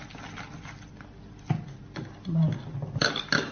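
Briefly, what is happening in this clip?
Coarse chana dal vada batter being whipped by hand in one direction in a stainless steel bowl: soft wet squishing strokes with metallic clinks against the bowl.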